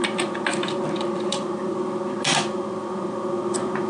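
Computer keyboard keys tapped lightly a few times as a command is finished, then one much louder keystroke about two and a half seconds in, the Return key entering the command.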